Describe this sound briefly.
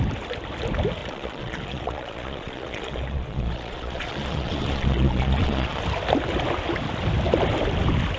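Wind buffeting the microphone over small sea waves lapping against shoreline rocks.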